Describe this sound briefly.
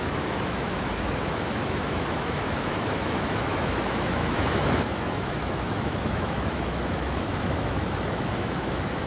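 Fast-flowing mountain river rushing over rocks.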